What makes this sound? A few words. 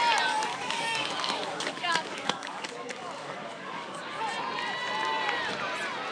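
crowd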